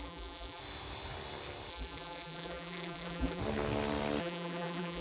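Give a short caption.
Align T-Rex 450 electric RC helicopter flying overhead: a steady high motor whine with the buzz of the spinning rotor blades.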